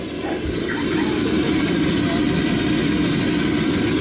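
Food deep-frying in a large wok of hot oil, the oil bubbling and sizzling steadily; it builds over the first second or two.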